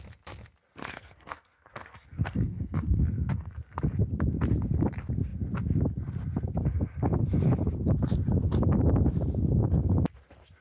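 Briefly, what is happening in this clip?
Footsteps crunching and clattering irregularly over rock and scree, with heavy low noise on the microphone under them.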